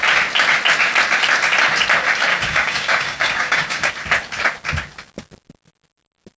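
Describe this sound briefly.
Audience applauding.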